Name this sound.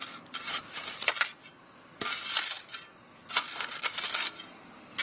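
gravel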